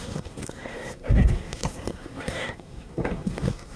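Soft handling noises as hookup wires are picked up and sorted: scattered light clicks and rustles, with a dull thump about one and a half seconds in.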